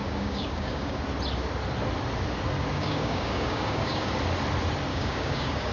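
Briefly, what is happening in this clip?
Indian city traffic ambience: a steady rumble of cars, motorbikes and auto-rickshaws.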